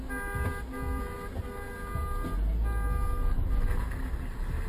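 Car horn honking in several long blasts during the first three and a half seconds, over the steady low rumble of the car and road.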